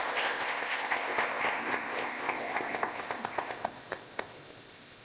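Audience applauding, the clapping thinning to a few last claps and dying away about four and a half seconds in.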